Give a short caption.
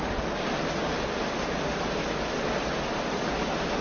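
Heavy thunderstorm rain and wind, a steady hiss.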